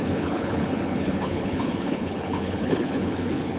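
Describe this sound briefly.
Locomotive-hauled passenger train with a red DB electric locomotive rolling slowly through a station: a steady rumble of wheels on rails with scattered clicks.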